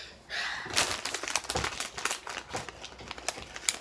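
Ruffles chip bag crinkling and crackling as a hand rummages in it for chips, a dense run of sharp crackles starting about a second in.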